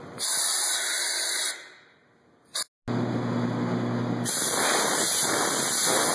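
Compressed-air blow gun hissing as it blows soapy water out through engine oil galleries: one short burst of about a second and a half, then a long continuous blast through the crankshaft's oil passages, spraying mist. A steady low hum runs under the start of the second blast.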